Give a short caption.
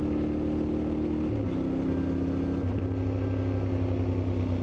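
Yamaha Ténéré 700's 689 cc parallel-twin engine under way, revs rising and falling, with several sudden drops in pitch as the rider changes gear.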